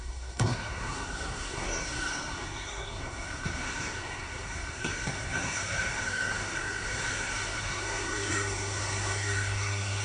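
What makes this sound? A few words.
elevator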